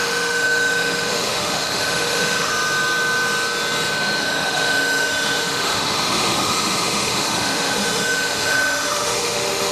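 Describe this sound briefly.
A PVC sheet extrusion line running: a steady mechanical hum and hiss with several constant whining tones, one high whine standing out, holding level throughout.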